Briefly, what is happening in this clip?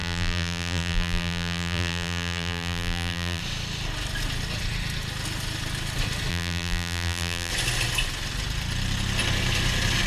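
Small tractor's engine running steadily, driving a flail mower cutting through grass and nettles, with a constant hiss from the cutting over the low engine note.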